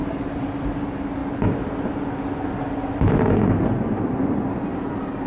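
Aerial firework shells bursting: a lighter bang about one and a half seconds in, then a much louder boom about three seconds in that rumbles on for most of a second.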